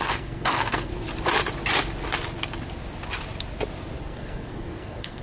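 A macaque crunching something hard held to its mouth: a quick run of sharp cracks and crunches, then scattered single clicks.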